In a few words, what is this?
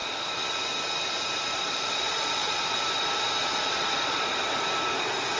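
jet engine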